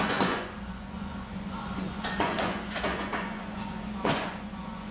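Steel parts knocking and clanking against a steel welding table and bench vise as they are set in place, with a few short scrapes. The loudest knocks come right at the start and about four seconds in, over a steady low hum.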